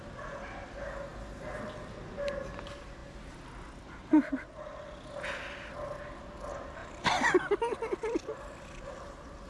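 Short, yelping animal calls: a pair about four seconds in, then a quick string of them around seven to eight seconds in, over a faint steady tone.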